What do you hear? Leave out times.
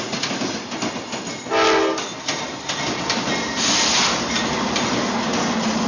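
Norfolk Southern freight train's diesel locomotive horn sounding one long chord blast as the train approaches.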